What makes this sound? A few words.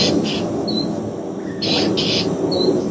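mockingbird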